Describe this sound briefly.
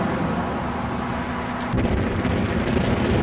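A steady outdoor rumble and hiss.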